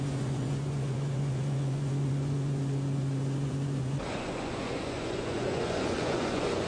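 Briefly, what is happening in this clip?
Steady drone of a skydiving plane's engine heard inside the closed cabin.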